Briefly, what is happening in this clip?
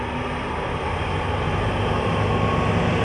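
JCB Fastrac tractor pulling a Krone TX forage wagon driving by.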